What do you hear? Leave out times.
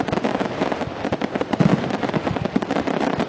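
Fireworks going off in a dense, continuous barrage: many aerial shells bursting and crackling in rapid succession, with no pause.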